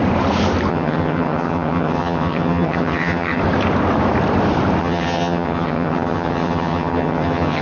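Steady wind buffeting the microphone over water lapping against a kayak's hull, with a few faint clicks about three seconds in.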